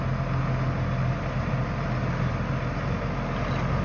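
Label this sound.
truck engine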